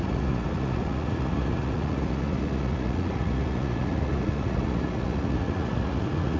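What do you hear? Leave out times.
Steady drone of a helicopter in flight, heard from inside the cabin, with a thin steady high-pitched whine running through it.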